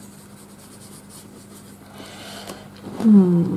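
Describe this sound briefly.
A wipe rubbing over a painted paper card, a faint scrubbing hiss.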